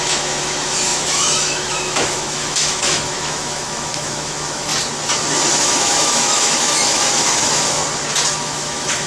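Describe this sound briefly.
Shredded plastic flakes rustling and crinkling as hands scoop and pack them into a cloth on a woven plastic sack. Scattered sharp clicks and crackles come through.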